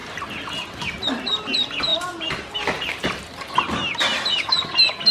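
A group of yellow domestic ducklings peeping continually, many short, falling high chirps overlapping one another, with a few small splashes of water as they paddle in a shallow basin.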